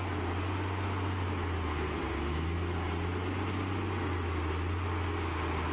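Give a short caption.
Heavy diesel engines of a Komatsu D58E bulldozer and a mired dump truck running hard under load as the dozer pushes the truck out of deep mud.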